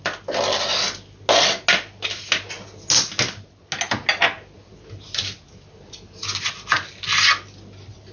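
Kitchen knife scraping diced tomato off a plastic cutting board into a plastic bowl, in a string of short scrapes and knocks, with one sharp clack about two and a half seconds in. Near the end the knife cuts into a whole tomato on the board.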